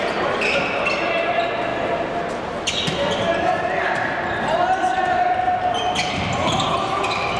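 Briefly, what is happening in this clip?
Handball game play in an echoing sports hall: the ball bouncing and hitting the court again and again, with voices calling out over it.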